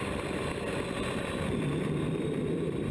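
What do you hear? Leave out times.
Multirotor drone's brushless motors and propellers whirring loudly and continuously, heard from a camera mounted on the craft, the pitch drifting up and down with throttle changes.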